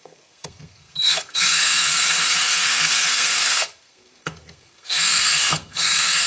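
Cordless drill/driver backing socket-head screws out of the back of a three-jaw scroll chuck. It runs in short spells with pauses between them, its whine rising as the motor comes up to speed each time. Faint clicks come in the pauses.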